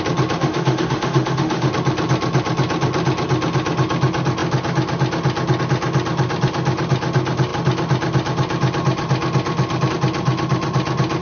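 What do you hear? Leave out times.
CNY portable embroidery machine stitching a design, its needle running in a rapid, even rhythm.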